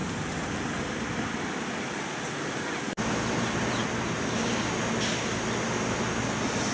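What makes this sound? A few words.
train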